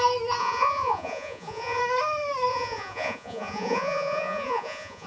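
Toddler crying in three long, high-pitched wails with short breaths between them.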